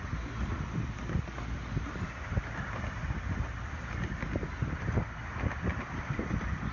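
Miniature ride-on train's open cars rolling along their narrow-gauge track: a steady rumble of wheels on rail with frequent small irregular clacks and rattles, with wind on the microphone.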